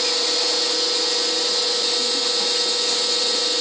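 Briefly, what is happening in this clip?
Compressed-air spray gun hissing as it sprays sanding sealer onto teak boards, over a steady hum.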